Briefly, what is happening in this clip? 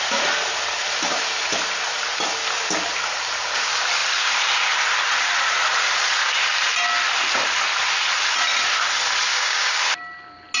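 Marinated chicken sizzling as it fries in hot coconut oil in a brass uruli, with small clicks of the utensil against the pan.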